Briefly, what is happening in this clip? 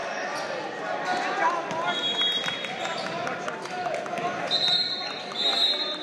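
Volleyball being played on a hardwood gym floor: sharp smacks of the ball on serves and hits, and short high squeaks of sneakers on the hardwood. Under them runs constant chatter and calls from players and spectators, echoing in the large hall.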